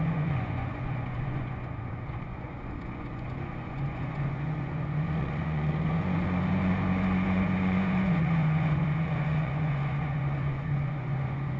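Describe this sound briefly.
ATV (four-wheeler) engine running while being ridden, its pitch rising and falling with the throttle.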